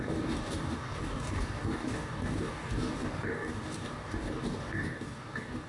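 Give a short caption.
Stone pestle grinding and crushing chopped shallots, garlic and chili into a moist spice paste in a stone mortar: an irregular run of wet scraping and knocking strokes.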